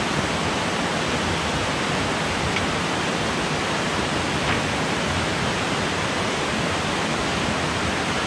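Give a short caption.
Steady rush of a mountain stream flowing beside the road, with a few faint clicks.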